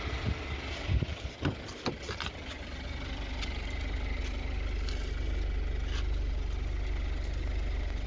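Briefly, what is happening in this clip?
Doors of a 2006 Kia Sportage being opened and shut, heard as a few sharp thumps.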